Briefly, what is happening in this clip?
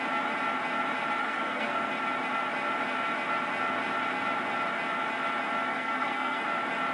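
Barber-Colman 16-16 gear hobber running under power through its automatic cycle: a steady mechanical hum of motor and gear train with several held tones and no break.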